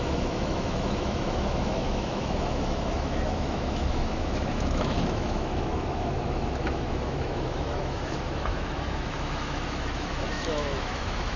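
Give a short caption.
Steady rumbling background noise of the kind picked up on a handheld microphone outdoors, with no distinct engine note.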